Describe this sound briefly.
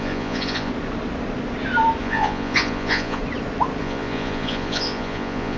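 Steady rain on an aviary's plastic roof, with African grey parrots giving scattered short whistles, squeaks and clicks over it.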